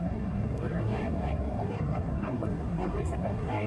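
Steady low drone of an airliner cabin, with voices talking over it whose words can't be made out.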